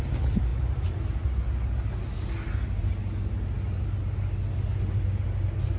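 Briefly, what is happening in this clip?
Excavator diesel engine idling, a steady low rumble.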